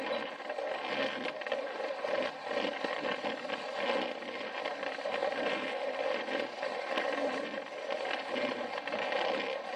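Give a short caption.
Battery-powered Plarail toy train running on plastic track: a steady whine from its small motor and gears, with frequent clicks as the wheels cross the rail joints.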